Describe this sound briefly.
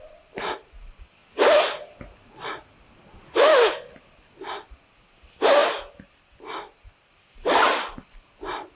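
A woman's forceful, rhythmic breathing, paced to a squat-and-rise exercise.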